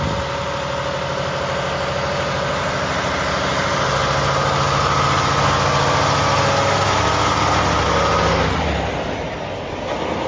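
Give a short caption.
Diesel engine of a Peterbilt heavy-haul semi truck pulling a lowboy trailer loaded with a dozer.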